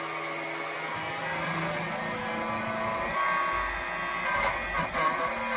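Electric bat-shaping machine running with a steady motor whine while its cutter shaves wood from a cricket bat blade. The cutting grows louder and rougher from about halfway through.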